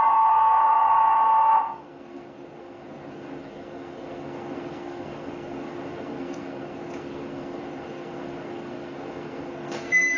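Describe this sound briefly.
Inside a parked electric commuter train car.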